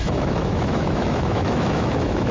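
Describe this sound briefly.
Helicopter engine and rotor noise heard from inside the cabin: a loud, steady, deep rumble with a whine on top.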